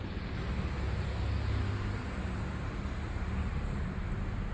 Cuihua Rd., Zuoying Dist. - Traffic Sound
The main road, Traffic Sound